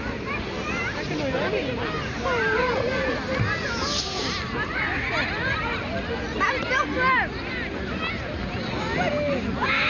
Hofstade Strand, Tervuursesteenweg, Zemst, Belgium - Beach ambience
Sunny afternoon, children playing.
Binaural recording, listen with headphones.